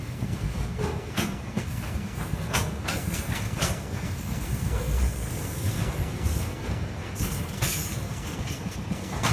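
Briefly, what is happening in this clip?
Container freight train wagons rolling past: a steady heavy rumble with wheel clatter and sharp metallic squeals. The rumble fades out as the last wagons pass. Later comes one short toot.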